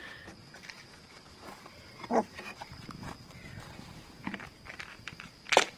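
Four-week-old puppies scuffling in wood shavings, with a few brief, sharp yips; the loudest comes about six seconds in.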